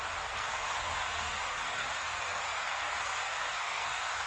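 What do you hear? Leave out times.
Steady rush of water pouring over a low river waterfall and through the riffles below it, an even hiss without any change.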